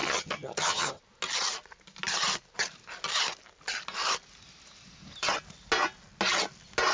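A metal masher scraping and pressing across a large iron griddle as pav bhaji vegetables are mashed: about a dozen short, rough scrapes with a brief pause in the middle.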